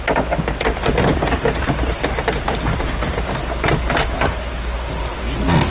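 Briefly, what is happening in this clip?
A steady low motor hum.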